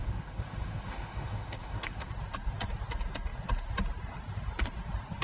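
Computer keyboard keystrokes as a password is typed: a run of irregular, quick clicks starting about half a second in, over a low steady rumble.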